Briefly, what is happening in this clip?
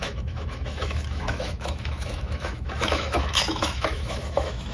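Cardboard mailing box being handled and pulled open by hand: cardboard rubbing and scraping, with scattered light taps and crinkles.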